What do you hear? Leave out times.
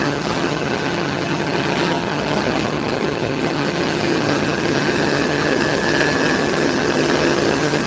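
Motorcycle engine running steadily under heavy wind rush over the action camera's microphone.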